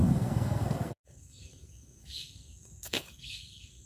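A plucked-guitar intro tune cuts off abruptly about a second in. Faint open-air ambience follows: a steady high-pitched hum, a few short downward-sliding bird chirps, and a single sharp click.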